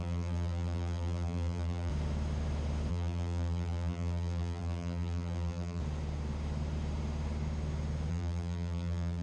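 Light aircraft's piston engine and propeller droning steadily in cruise, heard inside the cockpit.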